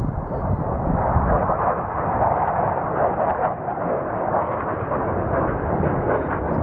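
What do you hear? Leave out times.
Military jet aircraft flying low over the airfield in formation, a loud, steady jet roar that swells and eases as they pass.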